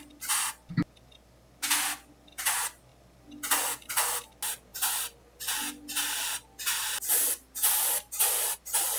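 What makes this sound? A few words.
airbrush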